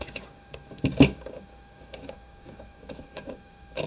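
Small clicks and taps of parts being handled and fitted while a Daisy 188 BB pistol is reassembled by hand, with a sharper knock about a second in and another near the end.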